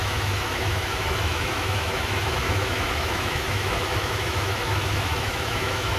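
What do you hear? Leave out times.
Finolex wall fan running steadily: an even rush of air from the blades over a low, constant motor hum, with no change in speed.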